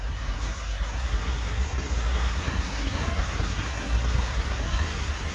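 Steady city street traffic noise with a deep, uneven low rumble and no distinct events.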